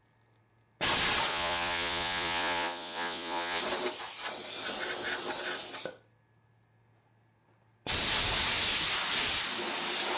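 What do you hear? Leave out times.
Compressed-air blow gun blasting in two long, loud hisses.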